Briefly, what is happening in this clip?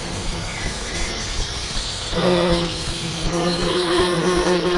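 Bees buzzing, a wavering drone that swells and fades as they pass close, coming and going several times.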